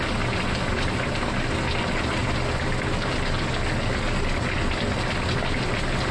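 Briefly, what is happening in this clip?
Mixed vegetables simmering in sauce in a nonstick pan, a steady fine crackling and sizzling.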